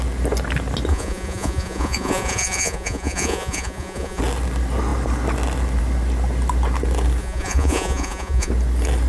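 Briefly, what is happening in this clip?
Xylitol chewing gum chewed close to a clip-on microphone: scattered sharp mouth clicks and crunches.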